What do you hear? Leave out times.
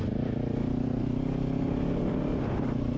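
Sport motorcycle engine, heard from the rider's seat, pulling away and riding through traffic: its pitch rises, falls off and climbs again as the bike speeds up and slows down.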